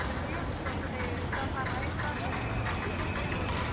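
Busy street-crossing ambience: many people talking in a crowd over the steady low hum of vehicle engines in traffic. A steady high tone sounds through the middle.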